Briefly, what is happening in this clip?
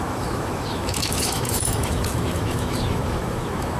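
A small dog moving about on concrete.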